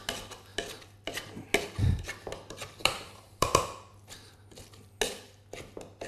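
Potato masher knocking and scraping against a stainless steel saucepan as chickpeas and carrots are mashed by hand: irregular clanks, about two a second.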